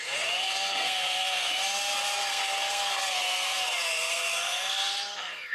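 Circular saw spinning up and cutting into a wooden post, its pitch dipping slightly as it works through the cut. It winds down with a falling pitch near the end.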